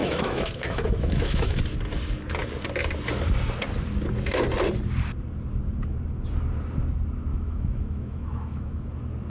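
Rustling and light knocks as a DVD player and table items are handled, with a body-worn camera rubbing, over a steady low hum; the handling stops about five seconds in and only the low hum remains.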